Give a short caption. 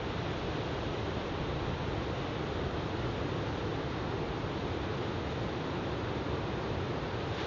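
Ocean surf from a chest-high typhoon swell, breaking and washing in a continuous roar, with some wind rumbling on the microphone.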